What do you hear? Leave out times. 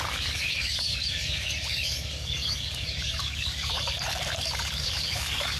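A chorus of small birds chirping continuously, with irregular splashes and dripping water as a wet mesh fish trap is hauled up out of shallow water.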